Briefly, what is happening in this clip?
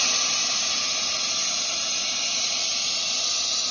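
Air Lift 3P air suspension airing out: a loud, steady hiss of compressed air venting from the bags as the car lowers, slowly fading.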